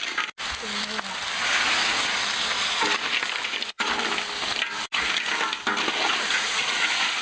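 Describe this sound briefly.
Snails in their shells and chopped meat tipped into a large hot metal wok of fried spices and stirred with a spatula: shells clattering and scraping against the metal over a steady sizzle. The sound is broken by several brief cuts.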